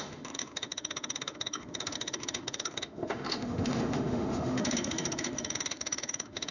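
Hammer tapping a knife's guard down onto the tang, with the blade clamped upright in a vise. The guard is a pressure fit being driven on until it bottoms out. A few steady strikes about four a second give way to quicker, lighter taps, with a stretch of rustling noise about midway.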